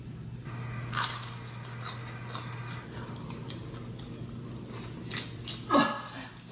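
Close-up eating sounds of sauce-drenched fried chicken: wet chewing and smacking, with the fingers sucked clean of sauce, as many small mouth clicks. About five and a half seconds in there is a short voiced exhale. A low steady hum lies underneath.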